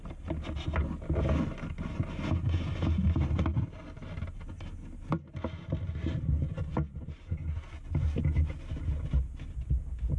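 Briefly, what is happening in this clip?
Handling noise inside a hollow acoustic guitar body.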